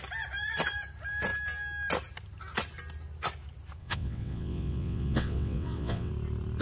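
A rooster crowing once, a long call held for about two seconds, over repeated sharp knocks like chopping. About four seconds in, a steady low hum starts.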